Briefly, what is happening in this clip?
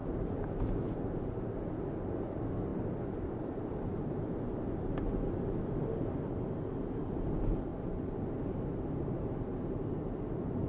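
Steady road and tyre noise heard inside the cabin of a Lexus RX 450h cruising on a multi-lane road.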